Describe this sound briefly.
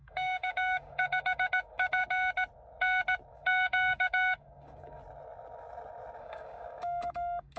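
Morse code (CW) tones from a Xiegu X6100 transceiver.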